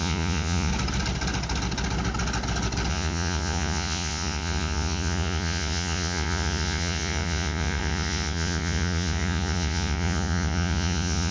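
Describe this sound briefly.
Nine-cylinder radial engine of a Grumman J2F Duck amphibian biplane running on the ground.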